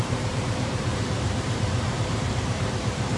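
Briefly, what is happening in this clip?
Engine and road noise inside a moving bus, a low rumble.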